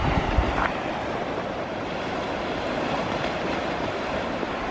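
Sea washing steadily over a rocky shore. Wind gusts bump the microphone about half a second in.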